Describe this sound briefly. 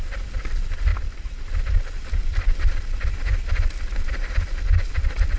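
Mountain bike descending a stony, leaf-covered forest singletrack, picked up by a camera riding along with it: a steady low rumble of wind and vibration, with tyres crunching over dirt and stones and the bike rattling and clattering over bumps all the way through.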